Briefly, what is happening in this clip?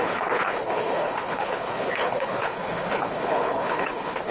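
Skateboard sounds.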